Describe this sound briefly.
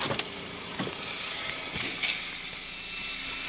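Scattered knocks and rustles of handling and moving about, heard through clothing pressed over the phone's microphone.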